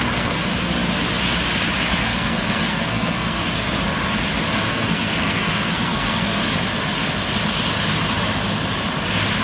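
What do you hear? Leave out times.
Helicopter running on the ground after landing, its turbine engine and rotor giving a steady drone.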